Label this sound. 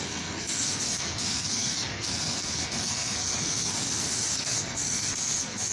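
spray gun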